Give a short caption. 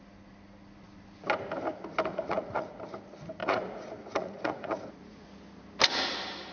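Expansion cloud chamber being worked by hand: a run of rattling clicks and knocks.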